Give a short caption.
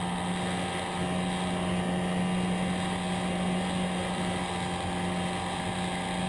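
Small-scale RC Piper Super Cub model airplane's motor and propeller droning steadily in flight, heard up close on the airframe.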